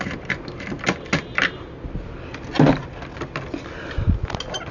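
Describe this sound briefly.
Screwdriver work and handling on a home-theatre tower speaker as it is taken off its stand.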